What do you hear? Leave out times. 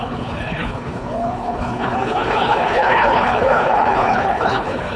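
Rugby players and spectators shouting and calling across the pitch in short, scattered bursts during open play.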